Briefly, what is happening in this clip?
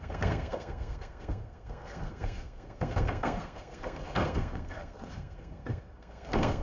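Karate sparring: many sharp thuds and slaps at irregular intervals, from feet stamping and sliding on the foam mats and from punches and kicks landing on gi and head guards.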